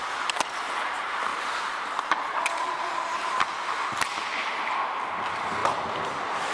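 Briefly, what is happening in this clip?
Ice hockey play heard from on the ice: skate blades scraping and carving, with sharp clacks of sticks and puck at irregular moments.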